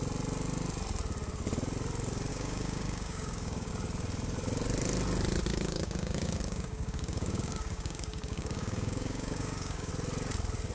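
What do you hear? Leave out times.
Trials motorcycle engine running as the bike is ridden down a rough trail.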